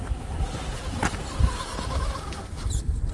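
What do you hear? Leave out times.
Axial SCX10 II Honcho RC rock crawler's electric motor and gears whining as it creeps over rocks.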